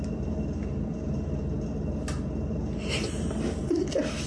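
Steady low room hum and rumble. A single light click comes a little past two seconds in, and faint rustling with a short voice-like whine follows near the end.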